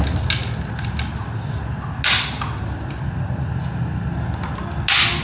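Plastic toy military helicopter being handled: two sharp clicks about three seconds apart over a low steady hum.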